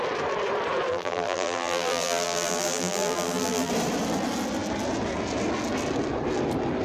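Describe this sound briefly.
F-16 fighter jets passing overhead: loud, steady jet noise whose tone sweeps up and down as they go by.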